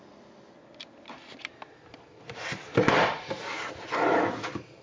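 Hands handling a trading-card box: a few light clicks, then from about halfway through, louder irregular rustling and scraping as the box is moved and turned.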